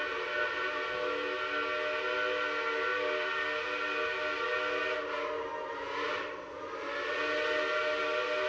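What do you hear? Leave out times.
Steam locomotive whistles blowing long, held chime blasts.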